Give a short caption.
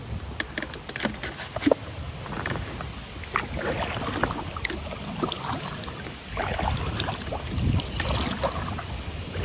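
Kayak paddle working the water: the blades dipping in with irregular splashes and drips running off the paddle.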